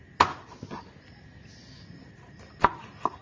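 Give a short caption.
A blunt khukuri chopping through a fish onto a wooden cutting board: sharp knocks at irregular intervals, a few much louder than the others.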